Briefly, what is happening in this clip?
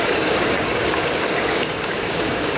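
Heavy rain falling on a corrugated metal roof: a steady, dense patter.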